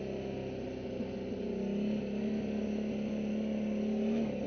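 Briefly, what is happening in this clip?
ATV engine running as the quad is ridden along a dirt trail, its pitch rising and falling again and again with the throttle.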